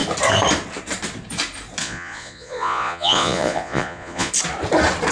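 A dog whining in short, high squeaks, over scattered knocks and scuffs.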